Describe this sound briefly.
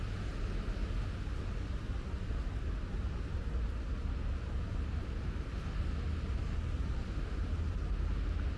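Steady rainy-night city ambience: a low, even rumble of traffic under a continuous hiss of rain on wet pavement.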